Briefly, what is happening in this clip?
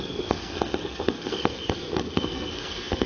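Fireworks display: a dense run of bangs and crackling from bursting shells and fountains.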